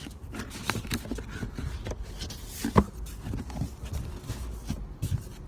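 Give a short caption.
Cardboard packaging and paper being handled.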